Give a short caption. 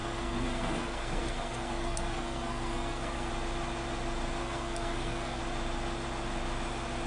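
Steady hum of a small motor running.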